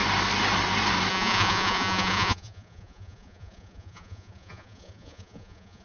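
Countertop blender with a plastic jar running at full speed, pureeing green peas, ginger and green chillies with water into a fine paste, then switching off abruptly about two and a half seconds in. After it, a few light clicks and knocks as the lid comes off the jar.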